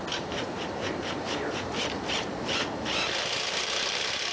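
Tool work on the end of a gutter: a run of short, rasping strokes about three a second, then from about three seconds in a steady, louder noise that runs on.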